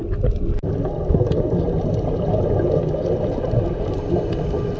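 Underwater sound picked up by a diving camera: a low, muffled rumble of water with a faint steady hum and scattered sharp clicks, broken by a brief drop-out about half a second in.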